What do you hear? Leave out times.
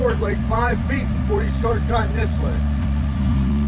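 Can-Am Maverick X3 side-by-side's three-cylinder engine revving up and dropping back in about six separate bursts as it tries to crawl up a rocky ledge, hung up on a rock it cannot get over.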